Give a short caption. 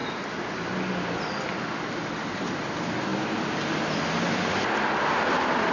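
Street traffic on a wet road: a steady hiss of tyres and engines that grows louder.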